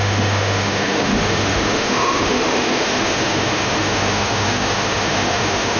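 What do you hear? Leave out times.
Shower water spraying steadily from a running showerhead, with a low steady hum underneath.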